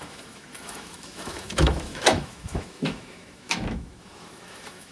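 A closet door being opened: a few sharp knocks and clatters, the loudest about two seconds in.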